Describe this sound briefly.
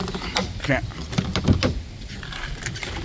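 Sharp clicks and clacks of the powerless 2009 Cadillac CTS's driver door lock and latch being worked by hand and the door pulled open.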